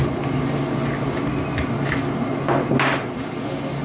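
Pruning shears snapping shut through a shrimp-plant stem: one sharp clack at the start, then two more knocks close together about three seconds in.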